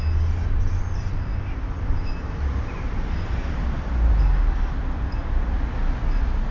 Binckhorst, Laak, The Netherlands - A flag pole squeaking
Traffic on a windy day, a chain slightly beating against an iron gate and a flag pole squeaking..
Binaural recording (dpa4060 into fostex FR2-LE).
Binckhorst Mapping Project.